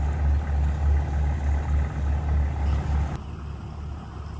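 Low, pulsing engine throb of a cargo barge passing on the river. It drops to a fainter hum about three seconds in.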